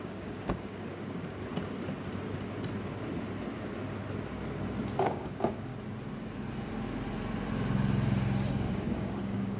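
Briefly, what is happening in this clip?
Light clicks and taps of a small plastic soundbar housing and its screws being handled and worked loose.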